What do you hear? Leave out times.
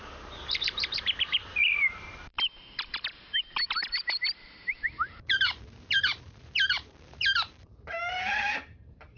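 Songbirds chirping in quick series of short, high notes.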